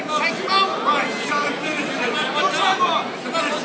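Chatter of many spectators' voices overlapping in a large indoor hall, with no single voice standing out.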